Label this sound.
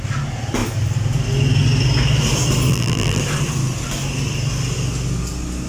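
punching bag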